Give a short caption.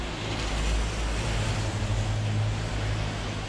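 Rainy street ambience.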